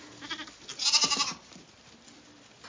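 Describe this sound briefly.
Lambs bleating.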